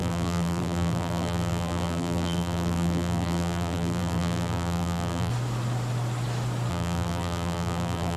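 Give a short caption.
Steady hiss and hum of a medium-wave AM receiver tuned to about 500 kHz, with a few faint crackles: static from lightning discharges in a passing thunderstorm.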